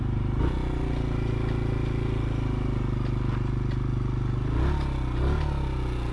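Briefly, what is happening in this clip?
Motorcycle engine running as the bike is ridden along, its pitch climbing through the gears and stepping down at gear changes.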